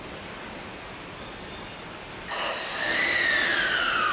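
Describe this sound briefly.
Rain falling.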